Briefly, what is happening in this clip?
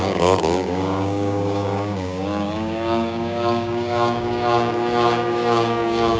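DLE 130 twin-cylinder two-stroke gasoline engine swinging a Falcon 28x10 propeller on a large-scale RC aerobatic plane in flight, during its break-in. The engine note rises and falls over and over as the throttle changes and the plane passes.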